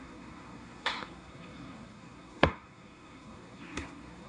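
Kitchen knife cutting through soft, sticky steamed cassava cake in an aluminium baking tray: a short scraping stroke about a second in, a single sharp knock of the blade about two and a half seconds in, and a lighter tap near the end.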